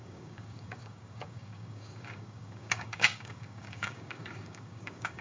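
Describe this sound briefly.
Light clicks and clinks of sliding-door handle hardware being handled and fitted: a composite handle, its oval mounting plates and a metal stud, with a few louder knocks spread through.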